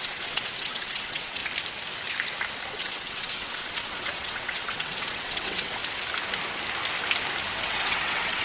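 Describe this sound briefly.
Steady rain: an even hiss of many small drop ticks.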